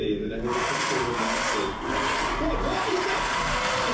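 Drift Art 3 RC drift car's hard tyres sliding across a plank floor: a loud hissing scrub that starts about half a second in and surges and eases in waves as the car drifts.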